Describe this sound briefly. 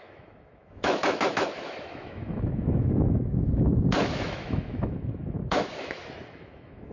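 Shots from an AR-15-style semi-automatic rifle.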